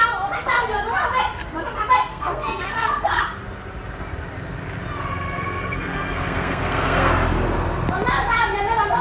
Speech > Conversation / Crowd
Women Argue In Street
Women argue. Record use iPhone 7 Plus smart phone. 2026.01.22 17:15